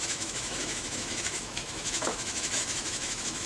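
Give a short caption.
Dry spice rub of salt, sugar and paprika sprinkled over raw duck skin: a steady, grainy hiss of falling granules, with a few faint taps.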